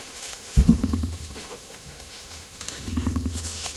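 A low thump about a second in, followed by brief rumbling, and another stretch of low rumbling with faint clicks near the end: handling noise close to a table microphone.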